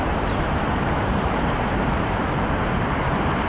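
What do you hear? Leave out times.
Steady hum of city traffic, an even rumble with no single vehicle standing out.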